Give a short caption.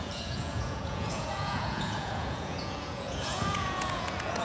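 Basketball game sounds echoing in a large gym: a ball dribbling on the hardwood floor and sneakers squeaking, over continuous background voices of players and spectators.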